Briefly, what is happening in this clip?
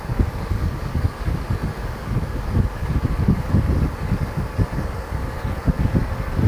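Wind buffeting the microphone in uneven gusts on a moving motorcycle, over the steady running and road noise of a Honda Gold Wing trike's flat-six engine at cruising speed.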